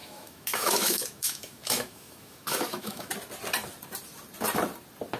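Rustling packaging and light knocks as small wrapped items and a cardboard box are handled and set down on a wooden tabletop. The sounds come in about half a dozen short bursts with quiet gaps between them.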